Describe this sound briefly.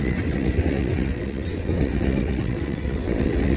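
Norfolk Southern freight train of tank cars rolling past, the wheels clacking over the rail joints in a regular rhythm over a steady rumble.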